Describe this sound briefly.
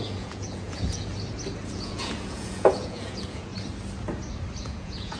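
Outdoor street ambience: a steady low hum with faint bird chirps and a few short knocks.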